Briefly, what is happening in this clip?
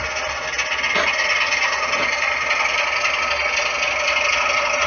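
OO gauge model diesel locomotive's DCC sound decoder playing a diesel engine sound through its small speaker, thin with almost no bass, over a light rattle of wheels on the track.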